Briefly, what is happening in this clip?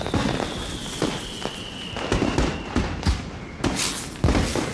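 Aerial fireworks display: rapid, irregular bangs of shells bursting, with crackle between them.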